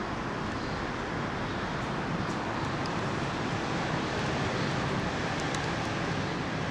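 Steady outdoor background rush, an even hiss of ambient noise with a few faint, short high clicks.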